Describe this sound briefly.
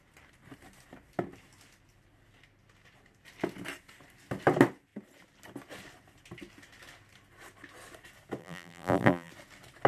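Cardboard shipping box being handled and opened: scattered knocks and scrapes.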